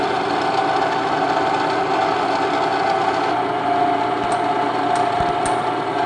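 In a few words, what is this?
hydraulic press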